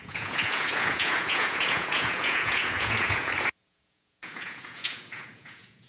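An audience applauding steadily. The applause stops abruptly a little under three and a half seconds in, and after a brief silence fainter applause returns and dies away.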